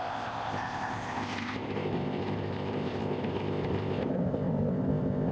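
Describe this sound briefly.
Mercedes-AMG G 63's 4.0-litre twin-turbo V8 running and accelerating, its note rising and falling across several abrupt cuts.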